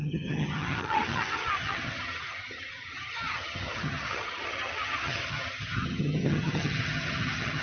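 Small sea waves washing and splashing onto a sandy, rocky shore: a steady rushing sound that swells twice, with faint voices.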